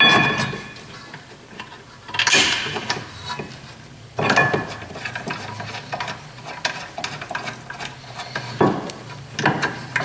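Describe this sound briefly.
Irregular metallic clinks, scrapes and rattles of a rear brake caliper bracket with new pads and hardware being fitted onto the hub by hand.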